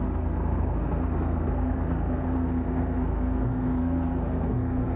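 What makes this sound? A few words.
truck engine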